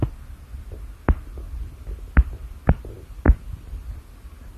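About five short, light knocks and a few fainter ticks: carbon-fibre shooting-stick tubes and plastic fittings being handled and set down on a wooden tabletop during assembly.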